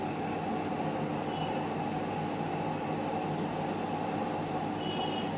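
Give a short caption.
Steady mechanical hum with a few constant tones running underneath, unchanging throughout.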